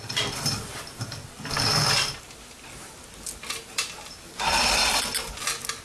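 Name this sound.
chain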